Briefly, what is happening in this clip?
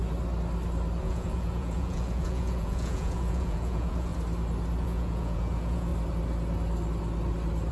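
Daimler Fleetline double-decker bus on the move, heard from inside the saloon: the rear-mounted diesel engine runs with a steady low drone.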